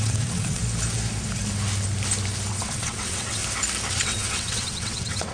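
Dachshund puppies growling and grunting low as they wrestle in play.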